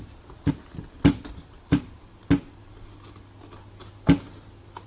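Screwdriver prying the plastic cover off a Nescafe Dolce Gusto Lumio coffee machine: six sharp plastic clicks and knocks, irregularly spaced, the last after a pause of nearly two seconds.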